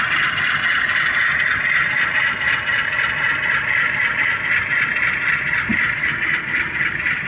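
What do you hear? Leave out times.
HO-scale model freight train of covered hoppers rolling along the track, its wheels making a fine, rapid metallic rattle and clatter.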